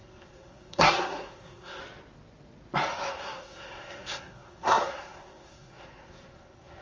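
A man breathing out hard, catching his breath after a set of dumbbell presses: three loud exhalations about two seconds apart.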